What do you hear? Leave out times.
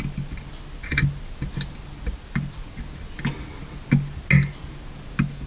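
Small scattered metal clicks and taps from a screwdriver blade and soldering iron working at a mini USB port on a circuit board while the solder is heated to pry the port out.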